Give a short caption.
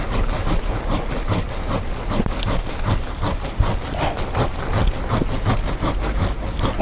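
Curved pruning saw cutting through a kurogane-mochi (Ilex rotunda) branch by hand, in a quick, even run of back-and-forth strokes.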